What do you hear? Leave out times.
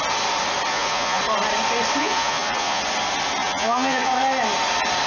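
HVLP spray tan machine's turbine blower running steadily, with air hissing from the spray gun and a thin steady whine.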